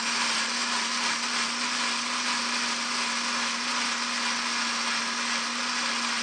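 Electric blender running at one steady pitch for about seven seconds, pureeing chipotle peppers in adobo sauce with Worcestershire sauce.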